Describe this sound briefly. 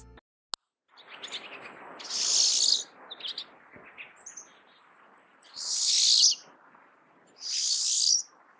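Pine siskin calling.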